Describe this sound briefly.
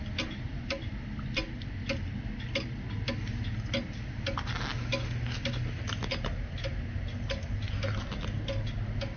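Pendulum wall clock ticking evenly, its escapement giving a steady run of sharp ticks.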